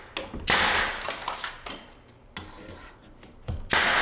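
Pneumatic nail gun firing nails into wooden door casing: two sharp cracks with a short ringing tail, about three seconds apart.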